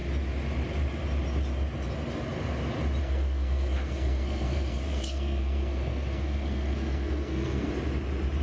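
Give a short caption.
Heavy diesel trucks passing close by in road traffic: a steady, loud low engine rumble with tyre noise.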